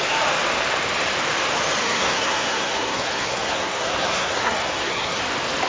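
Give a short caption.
Busy street ambience at a big city station: a steady wash of traffic and crowd noise.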